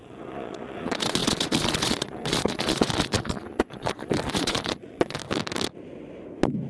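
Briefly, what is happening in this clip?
Diwali firecrackers (sutli bombs, bullet bombs and bijli crackers) set off by a lit chakri: a hiss as the chakri takes light.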